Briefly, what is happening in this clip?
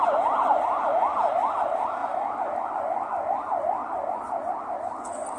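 Emergency vehicle siren in a fast yelp.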